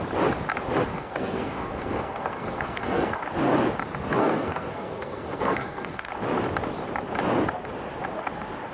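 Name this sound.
wind noise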